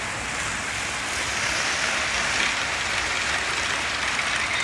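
Hornby OO-gauge live steam model locomotive and its coaches running on the track: a steady rushing rolling noise, swelling a little as the train passes close. The engine is held at low speed, weighted and pulling a long train of coaches.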